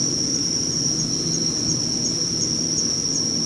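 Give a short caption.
A steady, high-pitched insect trill with a fast even pulse runs throughout, over a low buzzing hum from a ball of Japanese honeybees clustered on a hornet at the hive entrance.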